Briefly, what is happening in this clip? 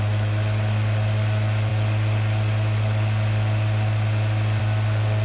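Homemade low-solidity fan impeller with only a few long blades, spinning on a CPU tower heatsink: a loud low hum with a stack of overtones.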